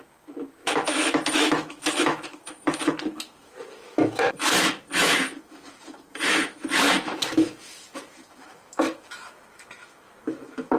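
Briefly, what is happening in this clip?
A cordless drill-driver drives screws through the drawer boxes into the MDF drawer faces in several short bursts. Between the bursts, wooden drawers rub and knock as they are fitted and slid.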